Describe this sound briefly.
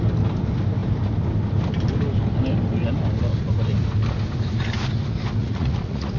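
Jet airliner cabin noise heard at a window seat: a loud, steady, deep rumble of engines and airflow in flight.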